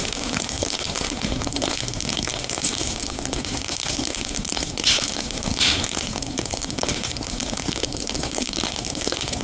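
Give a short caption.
Wood fire crackling in a fireplace: irregular sharp pops and snaps over a soft steady hiss.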